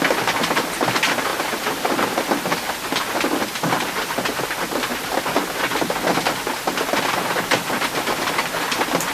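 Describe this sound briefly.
Rain falling on the windshield and body of a 1951 Mercury: a steady hiss with many separate drops tapping through it.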